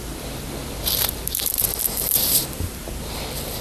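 A faint scratchy rustling noise in a cluster of short bursts, starting about a second in and lasting under two seconds, over quiet room tone.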